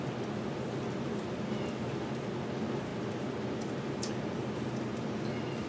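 Air conditioner running: a steady hum under an even hiss.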